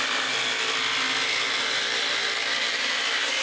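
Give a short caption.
A table-mounted jigsaw runs steadily, its thin blade cutting through a wooden board that is fed into it by hand.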